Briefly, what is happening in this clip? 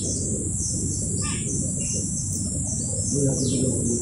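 Seeds frying in a little hot oil in a kadai with a soft, steady sizzle.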